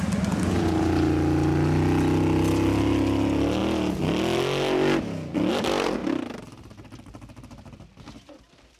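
Off-road buggy's engine running hard, then revving in sharp rises and falls in pitch several times as the buggy tumbles down the sand slope, before the sound falls away to faint.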